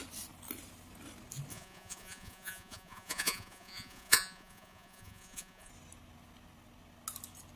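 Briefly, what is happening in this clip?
A person biting and chewing crisp kerupuk crackers, close to the microphone.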